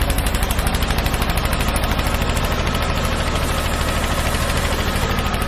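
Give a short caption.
Small toy DC motor on a homemade mini tractor driving a belt-driven homemade water pump, running with a loud, rapid, steady clatter.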